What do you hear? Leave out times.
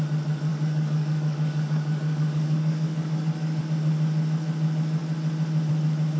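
Chevy Silverado pickup's engine idling steadily, a constant low hum.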